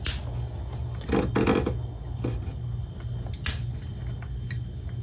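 Click-type torque wrench tightening a spark plug: faint ratchet ticks as it swings, a brief rattle of handling about a second in, and two sharp clicks about three seconds apart, the wrench breaking over at its set torque of 13 ft-lb.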